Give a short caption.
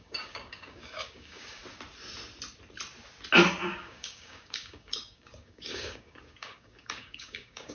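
Spoons and chopsticks tapping and scraping on ceramic rice bowls as two people eat, in scattered small clinks.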